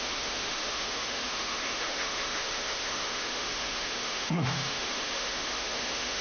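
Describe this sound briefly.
Knife slicing green chillies on a plastic cutting board over a steady hiss.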